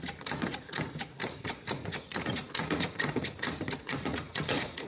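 Hydraulic trolley jack being pumped by its handle with the release valve closed, raising the lift arm: rapid, uneven metallic clicking and clacking, several clicks a second.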